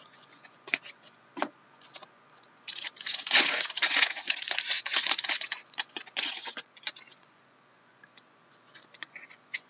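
A trading card pack's wrapper being torn open and crinkled by hand, a dense crackling that starts about two and a half seconds in and lasts about four seconds. Before it come a few light clicks of cards being handled.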